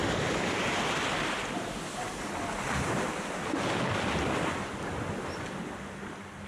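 Small waves washing onto a sandy beach, swelling and fading a few times, with wind buffeting the microphone.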